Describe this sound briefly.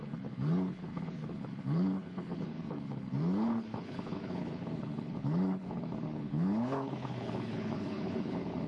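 BMW M3 G81 Touring's twin-turbo straight-six accelerating hard past.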